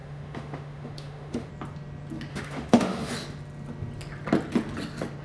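Razor knife blade scraping and clicking as it is worked between a vinyl window sash and an insulated glass unit, cutting the seal that holds the glass. A sharp click with a short scrape about two and a half seconds in, and more scraping near the end.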